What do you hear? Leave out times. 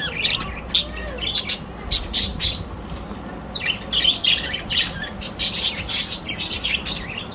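A flock of budgerigars chattering, many short high calls overlapping without a break.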